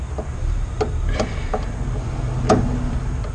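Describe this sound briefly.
Small metal clicks and knocks of hand tools and the clevis being worked into the brake pedal and master cylinder pushrod linkage, a few of them sharper.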